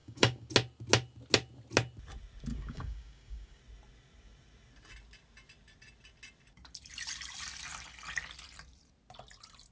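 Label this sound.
knife chopping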